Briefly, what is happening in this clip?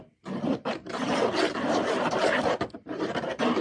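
Mixing tool scraping and smearing thickening slime across a hard tabletop: a few short strokes.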